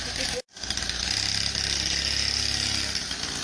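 Small petrol engine of a mini dirt bike running steadily with a chainsaw-like buzz as it is ridden, briefly cutting out for an instant about half a second in.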